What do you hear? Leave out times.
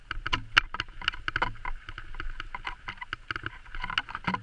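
Mountain bike riding fast over rough, rooty dirt singletrack, heard from an on-board camera: a constant, irregular clatter and rattle of the bike and camera mount over bumps, over a steady low rumble of wind and tyres.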